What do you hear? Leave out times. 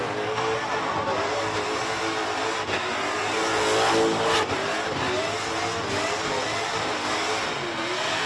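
Several burnout cars in turn, engines revving hard with pitch repeatedly climbing and dropping as the drivers work the throttle, over the hiss of tyres spinning on the pad.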